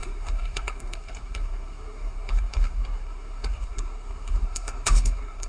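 Typing on a computer keyboard: a run of irregular key clicks, with one louder keystroke about four and a half seconds in, over a low steady hum.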